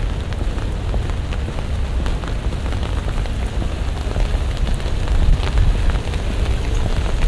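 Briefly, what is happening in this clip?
Steady rain falling, with scattered drips.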